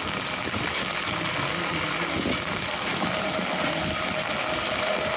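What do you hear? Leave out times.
Rain falling on an umbrella and wet pavement: a steady hiss with scattered faint drop ticks.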